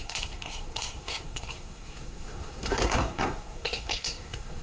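Light metal clicks and clinks as the fuel-filter nut is fitted to a Weber 32/36 carburetor's top cover and a combination wrench is set on it, with a louder clatter about three seconds in.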